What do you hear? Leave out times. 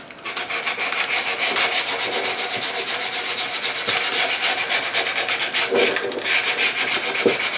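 220-grit sandpaper rubbed by hand along the edge of a wooden cradled panel, smoothing a rough edge.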